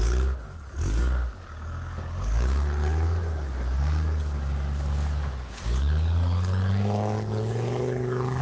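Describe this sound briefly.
Land Rover Discovery TD5's five-cylinder turbodiesel revving in repeated bursts, its pitch swinging up and down.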